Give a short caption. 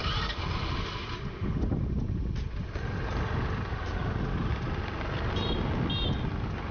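Hero Honda Pleasure scooter being ridden along the road: its engine running under steady wind and road rumble.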